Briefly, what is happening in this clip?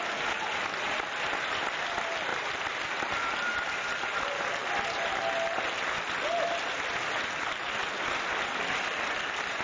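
Audience applause, dense and steady.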